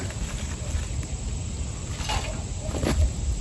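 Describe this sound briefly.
Light scattered knocks and taps of dry punk wood being handled at a tin-can hobo stove.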